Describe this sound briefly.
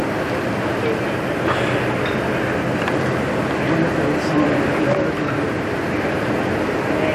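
Fire-apparatus engines running steadily, with indistinct voices.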